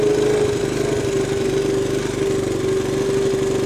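Small motorcycle engine running at a steady fast idle, its pitch settling slightly early on and then holding. The owner says the idle is revving too hard and needs turning down, and that it won't hold steady for long before the engine dies.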